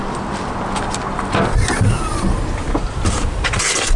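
A car boot being opened: sharp latch clicks about one and a half to two seconds in, then a short falling whine as the lid lifts.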